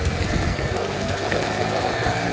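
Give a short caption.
Peugeot 103 moped's freshly rebuilt 50 cc two-stroke single-cylinder engine riding away.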